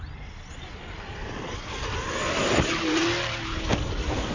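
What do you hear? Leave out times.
Arrma Kraton 8S RC monster truck driven hard on dirt: its brushless motor (Hobbywing 5687, 1100 kV, on 8S) whines up and down in pitch with the throttle, over the rush of tyres and flung dirt. Several sharp knocks come from hard landings off jumps.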